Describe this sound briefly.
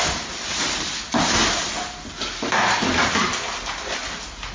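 Handling noises from cleaning a wire animal cage: the metal pull-out bottom tray sliding and knocking.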